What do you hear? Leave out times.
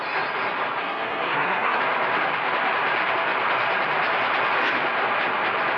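Electric grain-grinding mill switched on and running.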